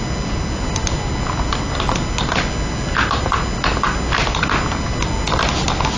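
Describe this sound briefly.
Clicks of a computer keyboard and mouse: a few scattered clicks.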